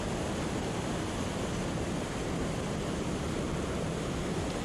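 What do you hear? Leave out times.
Mountain stream water rushing steadily over rocks in shallow riffles.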